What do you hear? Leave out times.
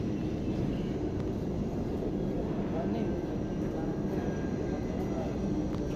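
Steady low rumbling noise with an indistinct murmur of voices under it.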